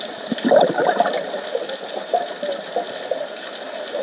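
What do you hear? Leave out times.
A scuba diver breathing through a regulator, heard underwater.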